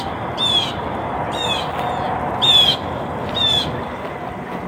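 A bird calling repeatedly: short, high calls, each dipping slightly in pitch, about one a second, over a steady background hiss.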